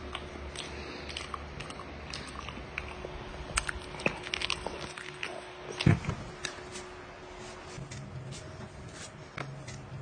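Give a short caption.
A man biting and chewing peeled banana close up.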